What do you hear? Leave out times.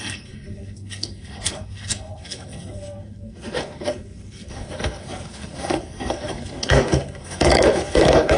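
Soapy water in a plastic basin being swished and splashed by a gloved hand, in short irregular bouts.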